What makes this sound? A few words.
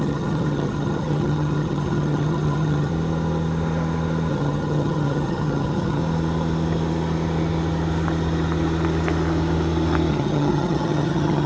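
blower fan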